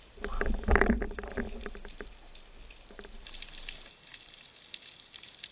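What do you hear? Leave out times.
Water sounds through an underwater camera: a faint steady hiss with scattered faint ticks.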